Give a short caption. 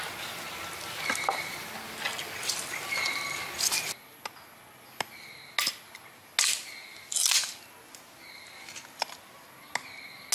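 A large cleaver scraping and cutting a skinned fish on a wooden cutting board, in repeated raspy strokes with knocks of the blade on the board, over a recurring high chirp.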